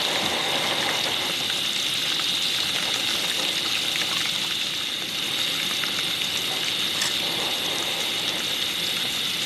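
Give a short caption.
Chicken pieces frying in hot oil in a pan, a dense, steady sizzle full of small crackles, with the chicken nearly cooked.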